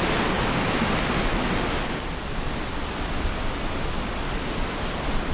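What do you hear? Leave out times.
Steady rushing of wind outdoors, with a low rumble of wind on the microphone, swelling in gusts and changing abruptly a few times.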